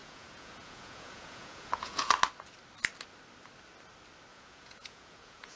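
Thin etched brass sheet and masking tape being handled as the sheet is curled around a dowel. There is a short cluster of crisp crackling clicks about two seconds in and a single sharp click a second later, then a few faint ticks near the end.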